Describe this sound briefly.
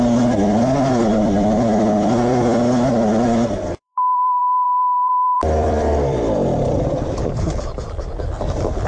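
Dirt bike engine revving up and down continually as it is ridden over a rough trail.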